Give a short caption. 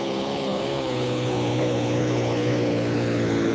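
A 4x4 pulling truck's engine running at high revs.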